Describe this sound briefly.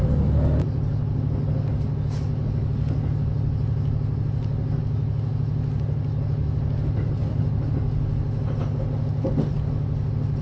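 Resort Shirakami train's diesel engine running under the cabin floor.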